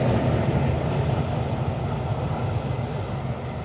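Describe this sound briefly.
Train passing close by on the rails.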